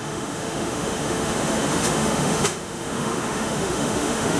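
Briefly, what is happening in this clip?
Pacific Y420A automatic meat bandsaw running steadily.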